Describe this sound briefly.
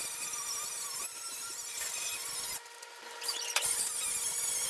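Cordless drill spinning an abrasive disc against a welded steel tube frame.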